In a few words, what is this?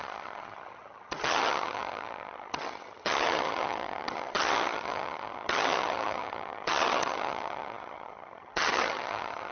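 firework cake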